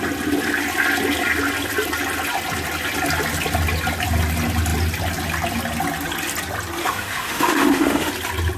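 Flush toilet flushing with full force: water rushes and swirls down the bowl, with a louder surge about seven and a half seconds in as the bowl empties, then fading. It is a normal, strong flush now that the clogged jet hole at the bottom of the bowl has been cleared.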